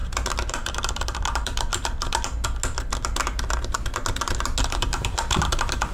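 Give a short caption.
Typing on a Falcon 20 mechanical macro keypad with Cherry MX RGB Speed linear switches: rapid, continuous keystrokes. The first run is without O-rings.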